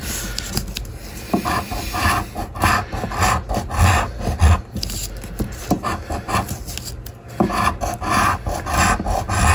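A metal scratcher coin scraping the coating off a lottery scratch-off ticket in short, irregular repeated strokes.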